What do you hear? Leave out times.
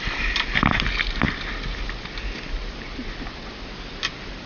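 Fishing boat sitting on the water with a low steady rumble, broken by a few sharp knocks and clicks of gear being handled aboard.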